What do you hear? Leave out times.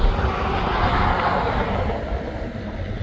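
Vehicles passing on a road one after another, each swelling and fading.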